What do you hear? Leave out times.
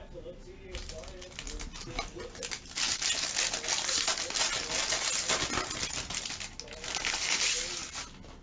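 Foil wrapper of a baseball trading-card pack crinkling and tearing as it is opened by hand.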